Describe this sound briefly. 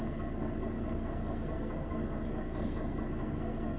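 Mercedes-Benz O 530 Citaro city bus engine idling steadily at an even level, with no revving.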